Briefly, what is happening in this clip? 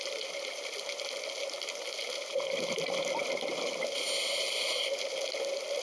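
Underwater recording of a scuba diver breathing through a regulator.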